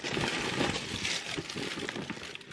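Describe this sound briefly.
Plastic produce wrapping crinkling and crackling as a pack of sweet peppers is pulled from a shopping bag and handled. The crinkling is dense and continuous.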